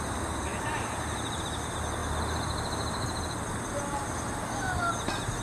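Insects trilling steadily in a high, evenly pulsing chorus over a steady background hiss, with one light click near the end.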